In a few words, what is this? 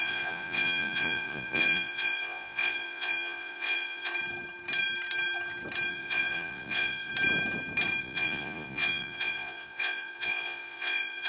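crossing bell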